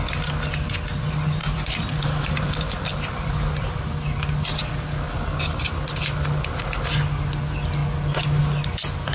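Small metallic clicks and taps as the internal parts of a Bosch diesel injector (spring, spring seat, pressure pin) are worked loose with a brass pick and handled. The clicks come irregularly, the sharpest near the end, over a faint steady low hum.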